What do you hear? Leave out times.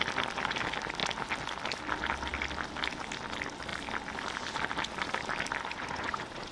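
Dakbokkeumtang, Korean spicy braised chicken, bubbling at a simmer in a cast-iron pot, with a wooden spoon stirring the pieces.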